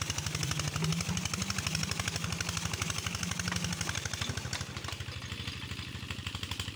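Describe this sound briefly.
Old 16 HP diesel engine running steadily with a rapid, even chugging beat as it drives a tube-well pump, with water gushing from the outlet pipe into a brick tank.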